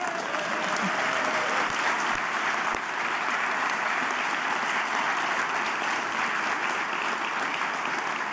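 An audience applauding steadily in a hall.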